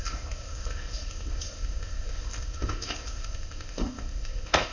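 Meat skewers sizzling steadily on an electric grill plate, with a few sharp clicks of metal tongs against the grill. The loudest click comes near the end.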